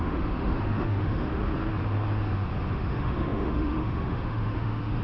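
Small single-cylinder four-stroke dirt bike engine running steadily under way, with a steady low hum and a rush of noise.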